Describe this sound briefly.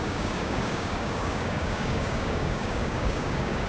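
Steady rush of wind buffeting the microphone, mixed with water washing along the hull of a passing motor yacht.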